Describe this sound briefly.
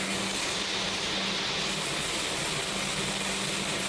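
Snack food production-line machinery running.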